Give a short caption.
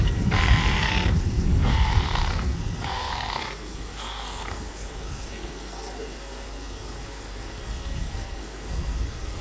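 A wild animal calls in two series of four short, harsh calls.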